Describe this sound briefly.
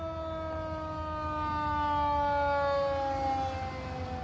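Fire engine siren wailing in long cycles.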